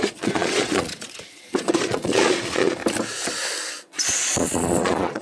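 Rustling, scraping and knocking as a large northern pike is handled in a knotless landing net on the floor of a boat, with a brief high hiss about three and a half seconds in.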